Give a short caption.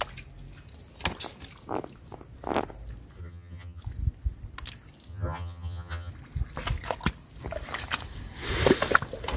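Hands sloshing and squelching through shallow muddy water in irregular wet splashes.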